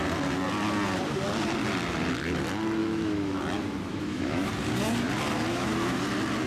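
Motocross dirt bikes' engines revving up and dropping back again and again as the riders accelerate out of the bends and over the jumps. Several bikes can be heard at once.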